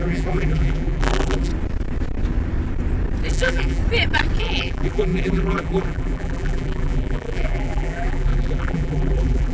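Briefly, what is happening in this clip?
Car interior noise while driving: a loud, steady low rumble of engine and road noise inside the cabin.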